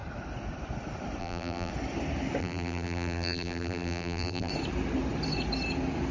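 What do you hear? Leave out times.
V/Line VLocity diesel multiple unit running close by: the steady drone of its underfloor diesel engines with wheel rumble on the track.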